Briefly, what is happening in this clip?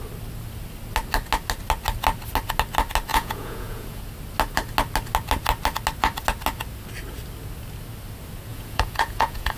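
Fingertips tapping rapidly on a white labelled container, close to the microphone.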